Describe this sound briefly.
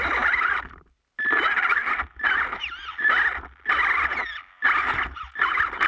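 Onboard sound of an HPI Savage Flux RC monster truck crawling over river rocks: a loud electric motor and gear whine with rattling from the chassis, coming in throttle bursts.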